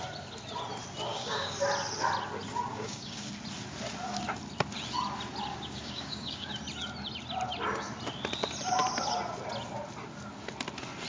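Birds singing outdoors: one bird repeats the same short phrase, a rising note then a high trill, twice about seven seconds apart, among other scattered chirps. A single sharp click comes about four seconds in.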